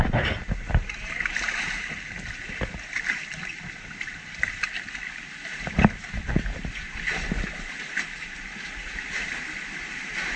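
Water rushing and lapping along a log flume trough as the log boat floats through it, with a few short knocks, the clearest about six seconds in.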